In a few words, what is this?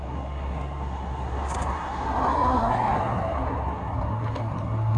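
tractor engine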